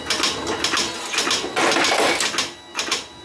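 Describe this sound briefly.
Homemade automatic revolver-cylinder cigarette-making machine running while it makes filter cigarettes.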